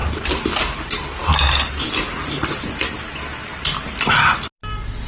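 Close-miked eating of braised octopus: wet smacking, sucking and clicking sounds as it is bitten, chewed and pulled apart by hand, with a few louder squelches.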